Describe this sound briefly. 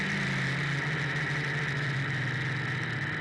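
Electric multirotor drone's motors and propellers running, heard from its onboard camera: a loud steady high whine, with lower tones that rise and fall again and again as the throttle changes.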